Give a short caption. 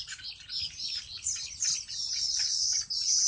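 Yellow bittern chicks calling in the nest.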